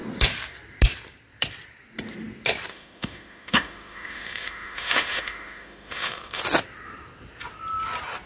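A coconut being husked by hand: a curved chopping knife strikes the fibrous husk about five times, sharply, then the coir fibres are torn off in a few rasping rips.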